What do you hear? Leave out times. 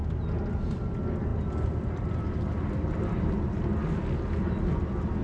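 Twin Mercury Verado 300 V8 outboard engines on a boat running steadily, a low even drone.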